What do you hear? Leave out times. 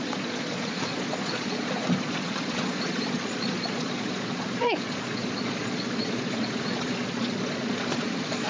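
Stream water running steadily, with scattered small splashes and knocks from a dog working at a tree root under the water. Late on comes one short, loud pitched cry.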